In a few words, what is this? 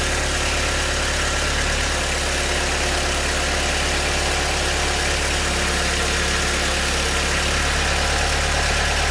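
loader engine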